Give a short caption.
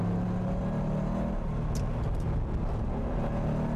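1980 Porsche 911 SC's air-cooled 3.0-litre flat-six at racing speed, heard from inside the cabin: the engine note climbs and drops again several times as the car accelerates, shifts and lifts through the corners, over steady wind and road noise.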